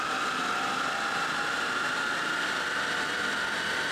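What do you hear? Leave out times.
Volkswagen Golf 6 1.4 TSI's turbocharged four-cylinder engine working under load on a roller dynamometer during a power-measurement run. Its pitch climbs slowly and steadily as the revs rise.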